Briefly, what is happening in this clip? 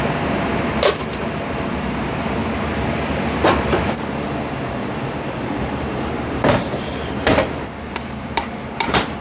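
Kitchen prep clatter: irregular knocks and clinks of utensils, containers and cupboards being handled, over a steady background noise.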